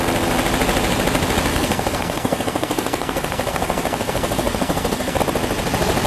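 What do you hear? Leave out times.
Helicopter turbines and rotor running close: a steady high turbine whine over a low rotor throb as a Sikorsky S-76 helicopter lifts off a heliport pad and climbs away.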